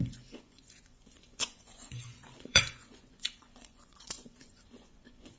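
Metal cutlery clinking and scraping against a ceramic bowl of fried rice, with about four sharp clinks, the loudest two about a second apart near the middle.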